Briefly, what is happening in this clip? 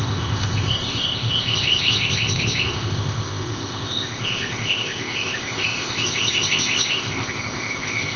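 Dusk woodland animal chorus.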